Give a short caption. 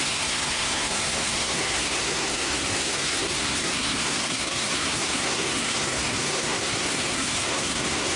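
Düden Waterfall's water falling and churning: a loud, steady rush of water, heard close up from the cave behind the falls.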